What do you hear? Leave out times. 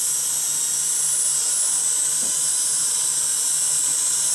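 S169 folding quadcopter drone hovering in altitude hold.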